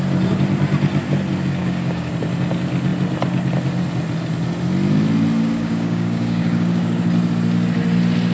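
Four-wheeler ATV engine running steadily; its pitch rises about four and a half seconds in, then holds.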